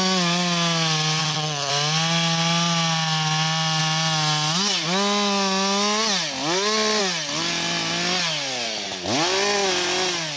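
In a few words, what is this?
chainsaw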